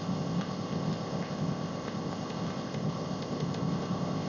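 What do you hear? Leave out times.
Steady rushing noise and low hum from a gold-smelting furnace as molten gold pours from a crucible.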